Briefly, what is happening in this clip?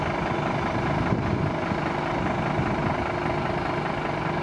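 A large engine or machinery running steadily: a constant mechanical drone with several held tones that do not change.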